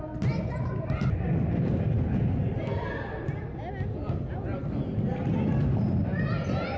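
Basketballs bouncing on a hardwood gym floor, irregular thuds, with voices in the background.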